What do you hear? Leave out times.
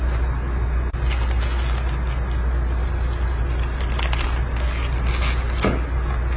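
Chef's knife cutting down through a crisp, flaky baked pot pie crust: scattered dry crackles and crunches.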